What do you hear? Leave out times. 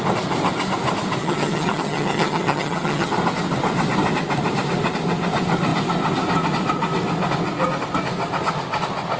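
Rear coaches of a steam-hauled passenger train rolling past on the rails, wheels clattering over the track.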